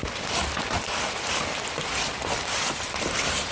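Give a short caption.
Steady rain falling.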